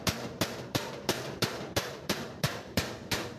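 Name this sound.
hammer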